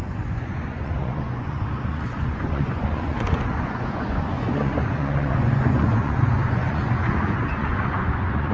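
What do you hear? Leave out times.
Road traffic: cars driving across the railroad crossing.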